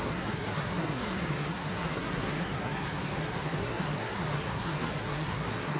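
Steady road traffic noise with a constant low hum underneath.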